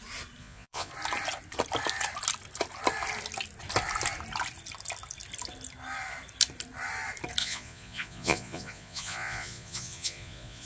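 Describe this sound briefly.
Bird calls repeated in short runs.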